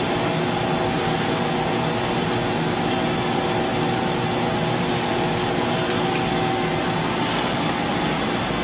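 Steady mechanical hum and hiss with several constant tones; no hammer blows stand out.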